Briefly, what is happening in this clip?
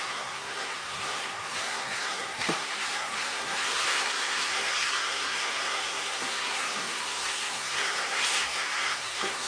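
Miele S8330 2200 W cylinder vacuum cleaner running and sucking air through its hose and handheld nozzle: a steady rushing hiss with two faint whistling tones.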